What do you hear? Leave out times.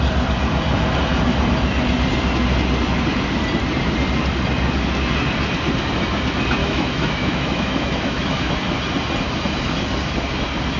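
Air horn of a passing diesel locomotive, an EMD F9A leading a passenger excursion train, sounding five blasts.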